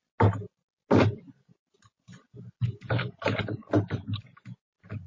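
A person's voice close to the microphone: soft, indistinct muttering and mouth sounds in short snatches, busiest between about two and a half and four and a half seconds in.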